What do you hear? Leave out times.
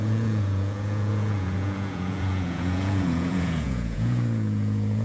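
Truck's diesel engine labouring up a steep climb, its pitch rising and falling with the revs.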